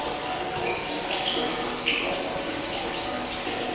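Steady rain falling, an even hiss of water, with two short higher-pitched sounds, one a little after a second in and one about two seconds in.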